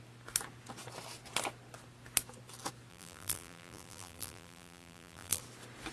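Cardstock and paper pieces being handled and set down on a work mat: faint, scattered light taps and rustles, roughly one a second, over a faint steady hum.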